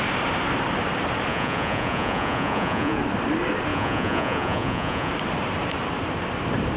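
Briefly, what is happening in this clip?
Steady road traffic noise heard from a tram.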